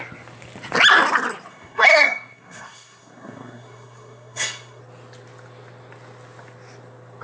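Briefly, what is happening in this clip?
Dogs play-fighting.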